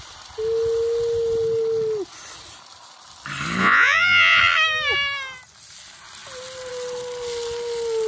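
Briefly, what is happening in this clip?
A man's wordless vocalizing.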